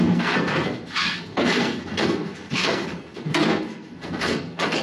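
A large sheet-steel trunk floor pan with its wheel tubs attached banging and scraping against the car body as it is forced into a tight opening: a run of irregular metal clunks and scrapes.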